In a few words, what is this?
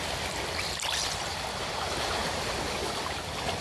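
waves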